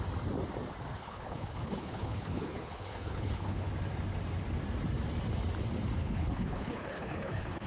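Small vintage tractor and following cars driving past on a wet road: a steady low engine drone with tyre hiss.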